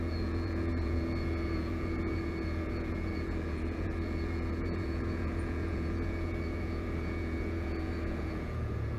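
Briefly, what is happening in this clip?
Can-Am Outlander 570 ATV's V-twin engine running steadily under way.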